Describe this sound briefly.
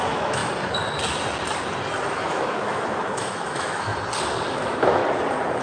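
Table tennis balls clicking off bats and tables at irregular intervals in a large sports hall, over a background of indistinct voices.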